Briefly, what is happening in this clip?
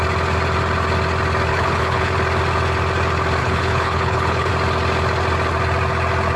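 An abra's inboard diesel engine running steadily while the water taxi is under way, heard from on board as a loud, even low drone.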